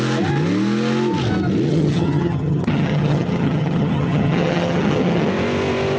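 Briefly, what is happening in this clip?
Mud-bog truck engines running hard at high revs through a mud pit.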